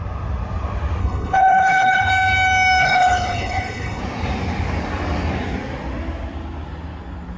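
Regional electric multiple unit sounding one long horn blast about a second in, its pitch sagging slightly at the end as the train goes by at speed. Then the rush of the cars passing on the track fades away.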